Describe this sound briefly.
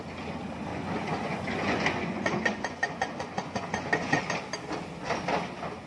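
Hydraulic excavators working broken stone: diesel engines running under load, with repeated bursts of rocks clattering as the XCMG excavator's bucket digs the rubble and dumps it into a steel dump-truck bed.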